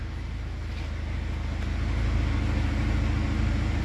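Turbocharged four-cylinder engine of a 2017 Buick Envision idling: a steady low hum that grows slightly louder about halfway through.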